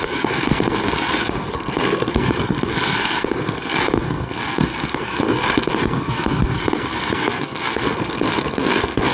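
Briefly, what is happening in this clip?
Fireworks display: a fast, near-continuous run of bangs and crackles from aerial shells bursting overhead.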